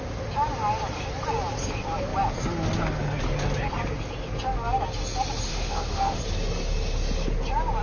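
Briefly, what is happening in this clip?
Steady low rumble of a semi truck's engine and road noise inside the cab, with indistinct voices coming and going.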